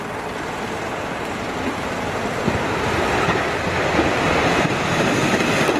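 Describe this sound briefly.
Meitetsu 2200 series rapid limited express electric train sounding its horn in two long steady blasts as it runs through the station, with wheels knocking over rail joints between the blasts.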